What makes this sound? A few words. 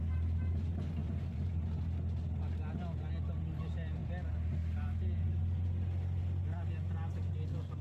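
truck engine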